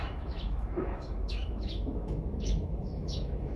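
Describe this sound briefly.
Small songbirds chirping.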